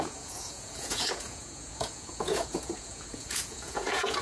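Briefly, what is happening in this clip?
Dry sticks and dry bamboo leaf litter crackling and snapping as firewood is picked up, a string of sharp cracks and short rustles.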